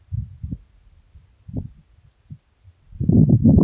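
Wind buffeting the microphone: irregular low rumbling gusts, the strongest one near the end.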